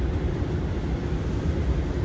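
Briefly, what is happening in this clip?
Steady low rumble and hum of a long escalator running downward, heard from a rider on it, with a few faint clicks now and then.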